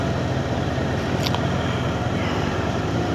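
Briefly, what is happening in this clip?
Riding noise of a moving motorcycle: engine and wind rush on the bike-mounted microphone.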